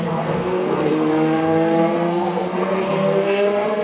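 Race car engines at high revs, the engine note climbing steadily as a car accelerates, with other engine notes overlapping beneath it.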